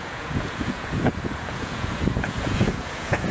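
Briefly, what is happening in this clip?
Wind noise on a handheld camera's microphone over street ambience.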